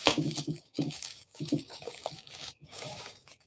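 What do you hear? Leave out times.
Black plastic bubble-wrap packaging being cut with scissors and torn open by hand. It crinkles and rips in irregular bursts.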